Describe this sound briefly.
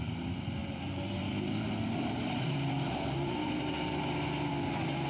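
Mitsubishi truck's diesel engine labouring as the truck crawls along a rutted dirt road and passes close by, its pitch rising and falling several times as it pulls through the ruts.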